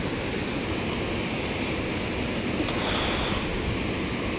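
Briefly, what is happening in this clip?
Steady rush of water pouring through the open gates of a dam spillway and churning the river below.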